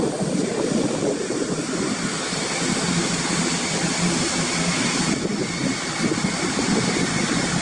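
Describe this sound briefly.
Airbus A400M's four turboprop engines running with propellers turning as the aircraft taxies and turns on the ground: a loud, steady engine and propeller noise.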